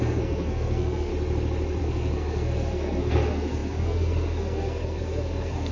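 Diesel engines of heavy lifting machinery running steadily with a low rumble, their note shifting slightly about three and a half seconds in. There is one brief knock about three seconds in.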